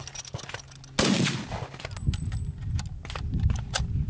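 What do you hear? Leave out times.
M1 Garand and M14 rifles fired and reloaded: four loud rifle shots with echo.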